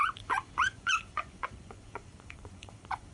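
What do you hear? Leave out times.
Newborn poodle puppies squeaking and whimpering in their sleep.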